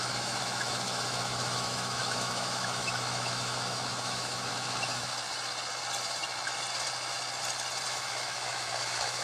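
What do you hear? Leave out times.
Mahindra 605 tractor's diesel engine running steadily under load as it pulls a rotary tiller through dry soil.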